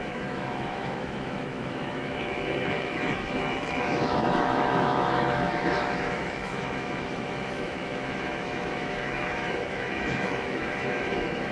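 1969 Ski-Doo Olympique's 320cc single-cylinder two-stroke engine running steadily as the sled cruises across the snow, slightly louder about four and a half seconds in.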